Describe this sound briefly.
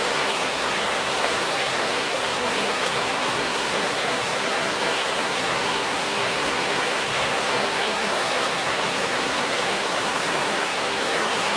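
Fast, shallow river rushing over a rocky riffle: a steady, even rush of water that does not change.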